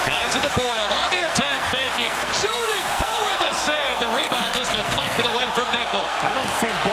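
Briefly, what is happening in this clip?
Rink sound of an ice hockey game in play: steady arena crowd noise with repeated thuds of puck and sticks against the ice and boards.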